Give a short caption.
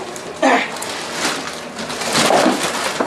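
Clear plastic bag crinkling and rustling as a bagged car seat is pulled up out of a cardboard box and set down.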